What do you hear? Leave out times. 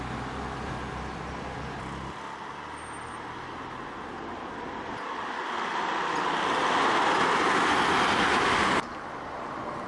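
Road traffic on a town street.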